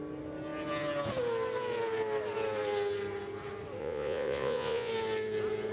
Silverstone Circuit, Towcester, UK - WSB 2003 ... Supersports ... Qualifying ...
WSB 2003 ... Supersports Qualifying ... one point stereo to mini-disk ... date correct ... time optional ...